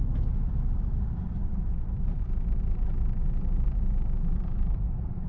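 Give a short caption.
Steady road and engine rumble of a car heard from inside the cabin while driving at speed.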